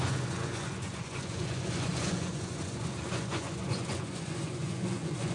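Engine of a small park ride train running steadily under way, a low even hum heard from its open passenger carriage, with a few short clicks and rattles.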